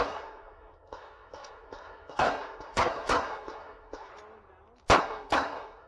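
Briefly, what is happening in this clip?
Glock 17 9mm pistol fired in rapid strings.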